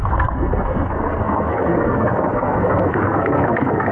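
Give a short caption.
Muffled underwater rushing and gurgling during a scuba drift dive, heard through the camera's waterproof housing: water and bubbles, loud and steady with a couple of brief dips.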